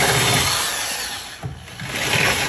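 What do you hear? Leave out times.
Corded electric drill with a twist bit boring through a plastic skid plate, the bit worked around to oval out the hole.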